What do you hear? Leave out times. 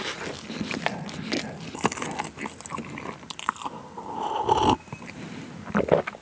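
Close-miked chewing of soft Victoria sponge cake, with steady wet mouth clicks and smacks.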